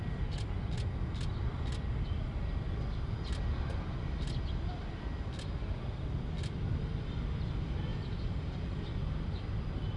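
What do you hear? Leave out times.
Boeing 787-10 jet airliner taxiing at idle thrust.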